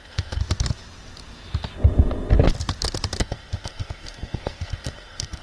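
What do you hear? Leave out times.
Typing on a computer keyboard: quick runs of key clicks broken by short pauses.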